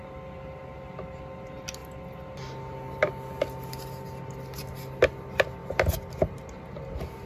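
Plastic clicks and knocks as the flower-shaped spout cap of a cat water fountain is handled and snapped back onto the fountain, a dozen or so sharp taps, loudest near the end. A low steady hum runs underneath.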